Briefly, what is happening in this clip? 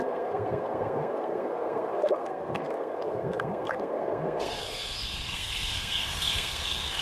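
Water trickling and gurgling, with a few sharp clicks.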